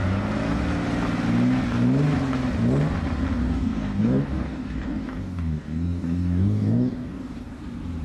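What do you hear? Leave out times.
BMW M cars' engines and exhausts revving and accelerating, the engine pitch climbing and falling several times.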